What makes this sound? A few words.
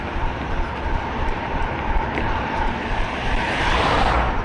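footsteps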